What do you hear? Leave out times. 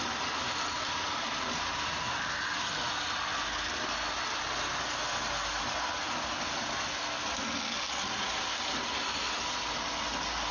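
Toy train set running round a loop of plastic track, its small locomotive motor and wheels making a steady running rattle.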